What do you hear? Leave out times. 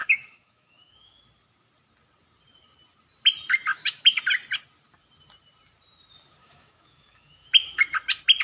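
Caged decoy bulbul singing.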